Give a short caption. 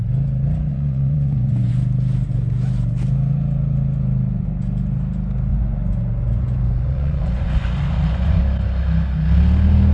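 Polaris Sportsman XP 1000 ATV's twin-cylinder engine pulling up a steep climb.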